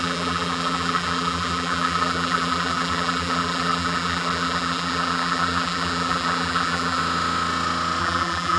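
Old mini van's engine idling steadily, heard close to its exhaust tailpipe.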